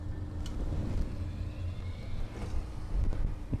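Steady low hum of a central heating system running, with a faint steady tone that stops about two and a half seconds in as the hot-water zone is switched off and its motorised valve springs shut, plus a few light clicks.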